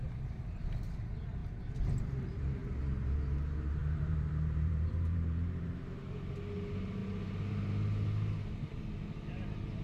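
Bus engine running with road noise, heard from inside the bus as it drives, the engine note shifting pitch a few times.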